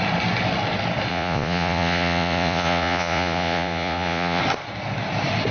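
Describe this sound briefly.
A radio-controlled toy car hums steadily, with a couple of sharp clicks.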